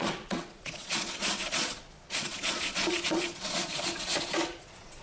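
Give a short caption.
Dirt being scraped off a steel suspension lower control arm around its ball joint.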